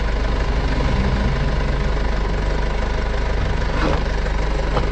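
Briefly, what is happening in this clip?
Infiniti Q50 running, heard from inside its front wheel well: a steady mechanical drone with a low, evenly pulsing hum.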